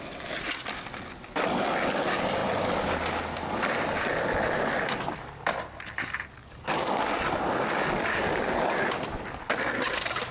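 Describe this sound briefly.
Skateboard wheels rolling on concrete and asphalt, with several sharp clacks of the board popping and landing.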